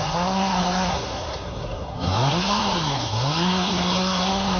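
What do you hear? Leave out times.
Two-stroke chainsaw cutting palm fronds, revved up and let off again and again.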